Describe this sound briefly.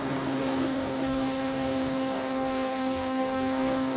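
Electric motor and propeller of a small FPV RC airplane, heard from on board with air rushing past: a steady, high whine under power on the climb-out.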